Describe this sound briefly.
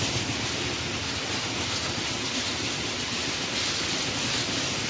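A long freight train of container wagons passing close by at speed.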